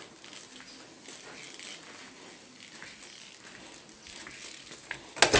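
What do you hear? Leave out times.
A wooden interior door being handled.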